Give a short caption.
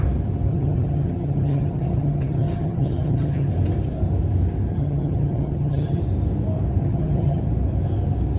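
Steady low mechanical rumble with a faint constant hum, like a running fan or appliance motor, with a few light clicks and knocks scattered through it.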